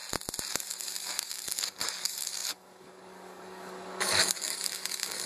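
Stick (arc) welding on steel: the electrode arc crackling and hissing as short tack welds are laid between a pipe and a plate. There is a brief lull about two and a half seconds in, then the arc crackles again, louder.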